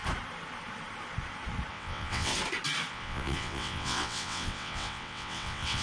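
Cardboard box being opened by hand: the inner box sliding out of its sleeve with rustling and scraping, loudest in a couple of scrapes about two to two and a half seconds in.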